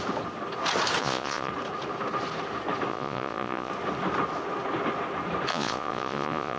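Steady rumble of a railway carriage running on the rails, with a faint steady whine, broken twice by a sharp clack: once about a second in and again near six seconds in.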